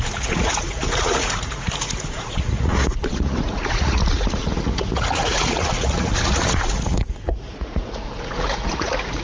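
Trout splashing and thrashing at the surface of a hatchery raceway, close to the microphone, with wind rumbling on the microphone. A sharp knock about three quarters of the way through, after which the splashing quietens.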